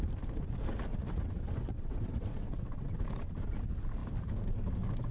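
Vehicle driving fast over rough ground, heard inside the cab: a loud low rumble of engine and tyres with constant rattling and knocking over the bumps.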